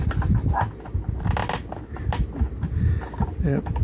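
Irregular hard-plastic clicks and taps as an action figure is pressed onto the short foot pegs of a plastic toy tank and worked on and off them by hand.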